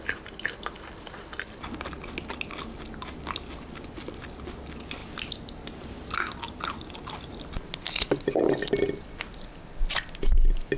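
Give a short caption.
Fresh green pea pods being split open by hand: a scattered series of crisp snaps and cracks as the pods break.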